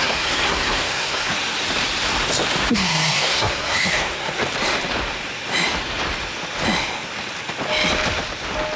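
Heavy, ragged breathing of exhausted soldiers: a string of short breaths and one falling groan about two and a half seconds in, over a steady hiss of steam rising from the titan bodies that slowly fades. A faint repeated tone comes in near the end.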